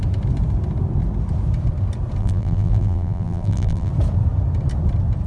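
Steady low rumble of a car driving along a paved road, heard inside the cabin: tyre and engine noise.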